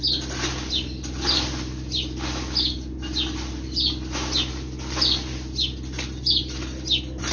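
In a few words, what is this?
rake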